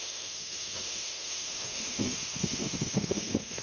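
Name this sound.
steam locomotive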